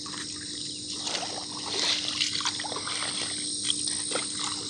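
Shallow water splashing and sloshing in short bursts as a person wades ashore, over a steady high-pitched background hiss.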